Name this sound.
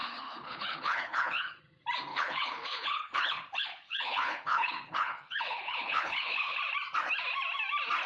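dog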